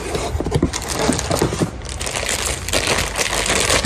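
Clear plastic wrapping crinkling and cardboard packaging rustling as a boxed pressure cooker and its lid are unpacked by hand, with scattered small clicks and taps.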